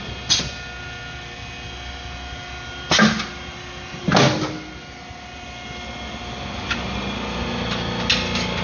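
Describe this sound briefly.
PROFAB Feedpro slip & drive rollformer running with a steady hum as steel strip feeds through its rolls, while its cut-off press chops the formed cleats to length.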